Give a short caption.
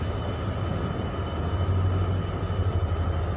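Parcel vans of a departing train rolling slowly past along the platform: a steady low rumble of wheels on the rails with a thin, steady high-pitched squeal above it. The sound grows gradually fainter.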